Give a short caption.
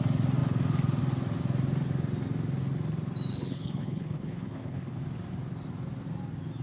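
A motor vehicle's engine running with a steady low hum that fades gradually as it moves away.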